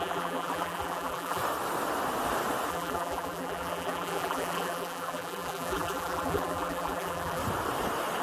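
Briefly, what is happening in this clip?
Small Gulf of Mexico waves washing onto a flat sandy beach.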